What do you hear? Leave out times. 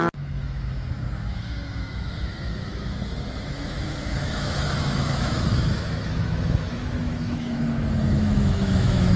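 Motorcycles and a van passing through a hairpin bend, their engines running.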